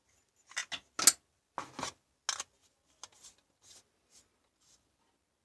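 Compact fluorescent bulbs knocking and clicking against each other as they are handled in a cardboard box: a quick run of sharp clicks, the loudest just over half a second in, then a few fainter taps.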